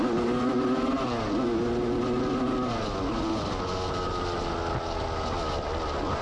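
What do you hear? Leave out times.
1989 Honda CR250's two-stroke single-cylinder engine, fitted with a 310cc big-bore cylinder, running under load while riding. Its revs rise, hold and drop several times as the throttle is worked.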